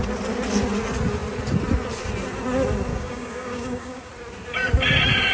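Many bees buzzing together in a dense, steady hum; a higher, brighter buzz joins about four and a half seconds in.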